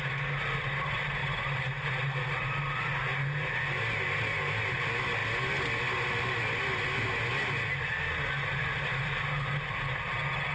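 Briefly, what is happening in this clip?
Dirt modified race car's V8 engine running hard under racing load, heard loud from inside the cockpit.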